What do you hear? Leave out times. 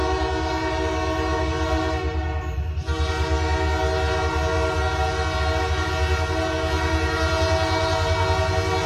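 Diesel freight locomotive's multi-note air horn sounding a long horn show.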